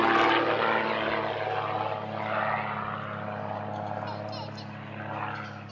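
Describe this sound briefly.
Extra 330 aerobatic plane's piston engine and propeller passing overhead during aerobatics.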